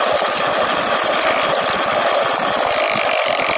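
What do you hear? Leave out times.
Underwater ambience picked up through a camera housing.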